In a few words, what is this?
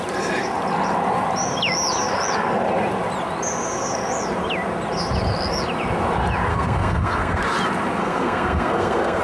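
bird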